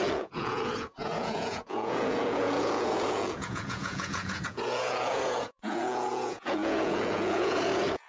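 Bear roars presented as the imagined voice of the extinct short-faced bear Arctodus: a run of loud roars, three short ones, then a long one, then two more, with brief breaks between them.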